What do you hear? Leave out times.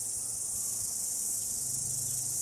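Steady, high-pitched insect chorus that runs without a break, with faint low rumbles underneath.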